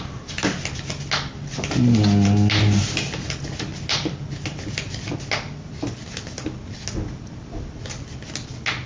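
Trading cards being handled and set down on a playmat: a scattered run of light clicks and taps. About one and a half seconds in, a short low hummed voice, the loudest sound.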